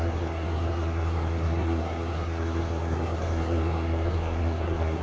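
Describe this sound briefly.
Remote-control toy excavator's electric motors and gears whirring steadily as it drives and works its arm in sand, with a couple of sharp clicks.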